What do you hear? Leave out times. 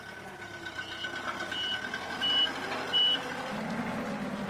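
Cat propane forklift running and manoeuvring, its backup alarm beeping repeatedly in spells while it reverses.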